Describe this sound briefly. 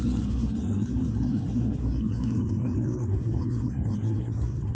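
Modified Ford Mustang Mach 1's swapped-in supercharged 4.6-litre DOHC Cobra V8, cammed, idling loud and steady through its exhaust.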